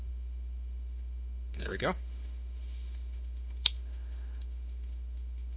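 Computer mouse and keyboard clicking: a string of light clicks with one sharp, louder click near the middle, over a steady low hum.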